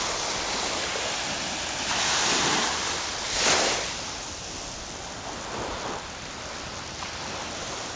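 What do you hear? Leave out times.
Ocean surf: small waves washing up on a sandy beach.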